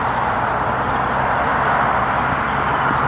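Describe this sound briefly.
Steady outdoor background noise, an even rushing sound with no distinct events.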